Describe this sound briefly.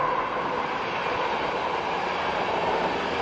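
A České dráhy Siemens Vectron class 193 electric locomotive hauls a passenger train past at speed.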